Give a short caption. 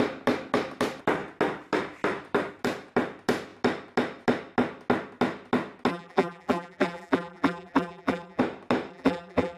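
Paintless dent repair tap-down: a small hammer striking a knockdown punch held on a car door's sheet metal, knocking down the high spots around a stretched crease.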